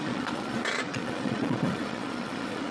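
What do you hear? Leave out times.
Car exhaust heard from a microphone clamped right beside the tailpipe while rolling slowly.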